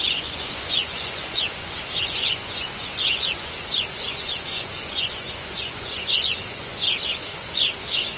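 Outdoor nature ambience: insects chirping in a steady high pulse about three times a second, with short falling bird chirps scattered through it.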